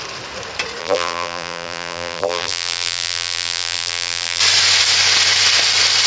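Sausages and vegetables frying in a wide pan over a gas burner, stirred with a wooden spatula that gives a few light taps on the pan. A little under two and a half seconds in, the sizzle jumps to a loud steady hiss as canned tomatoes are poured onto the hot pan.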